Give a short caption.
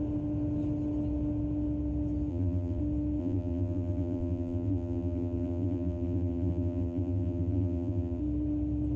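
Hino Selega coach (QRG-RU1ASCA), its straight-six diesel running at a steady, unchanging pitch: a low rumble with a strong steady hum over it.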